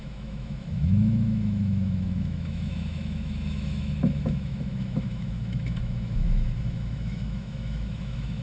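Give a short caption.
A car engine starts close by.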